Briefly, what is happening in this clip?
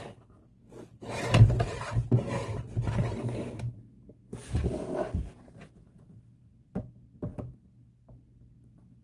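Hands handling a plastic model airliner and its display stand: irregular rubbing and scraping of plastic.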